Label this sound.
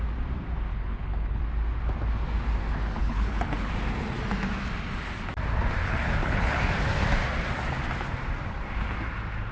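jet airliner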